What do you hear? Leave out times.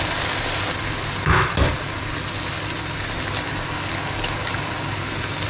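Eggs and spinach frying in a nonstick pan, a steady sizzle throughout.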